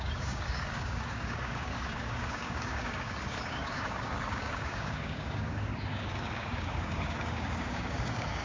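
Steady trickling and gurgling of flowing pond water, with a low steady rumble underneath.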